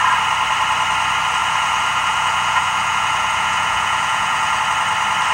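Steady, tinny hiss of outdoor background noise, played back through a small loudspeaker, with no distinct single sound standing out.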